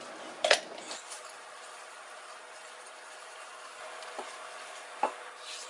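A few light knocks and clinks of kitchenware against a ceramic baking dish while chicken meatballs are dusted with flour, with one sharper clack about half a second in. A faint steady room hum lies underneath.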